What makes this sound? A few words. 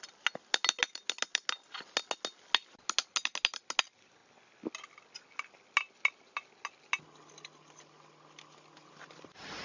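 cooking pan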